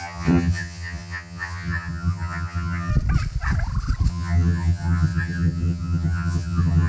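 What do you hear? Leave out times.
A flock of wild turkeys feeding and calling continuously, many short overlapping calls.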